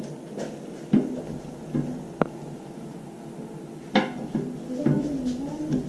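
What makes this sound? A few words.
handling noise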